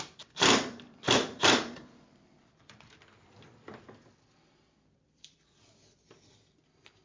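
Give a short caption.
Cordless impact driver fired in several short bursts, its hammering rattle driving screws home into the dishwasher door hinge.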